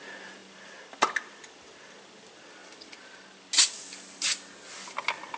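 Hand spray bottle squirting twice, a short hiss each time, the two squirts under a second apart. A single sharp click comes about half a second in.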